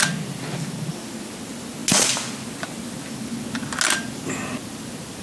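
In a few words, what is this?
air rifle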